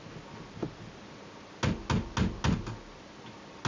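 Sharp knocks and clacks of the monitor's sheet-steel chassis and power-supply cover being handled and lifted off: a quick run of about five knocks a bit under two seconds in, then one more near the end.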